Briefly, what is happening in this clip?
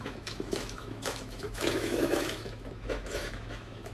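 Close-miked eating sounds: wet chewing and lip-smacking clicks that keep up without pause.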